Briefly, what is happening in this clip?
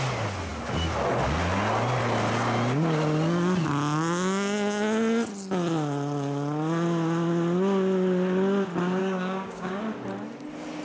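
Rally cars driving past one after another at speed, their engines revving high and falling back repeatedly through gear changes and lifts. The sound breaks off sharply a few times.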